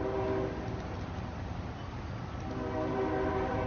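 Train horn sounding two long chords, the first ending about a second in and the second starting near three seconds, over a low rumble.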